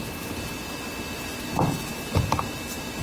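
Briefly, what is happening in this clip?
Kitchen knife cutting through soft processed meat onto a wooden cutting board: about eight separate knocks of the blade meeting the board, irregularly spaced.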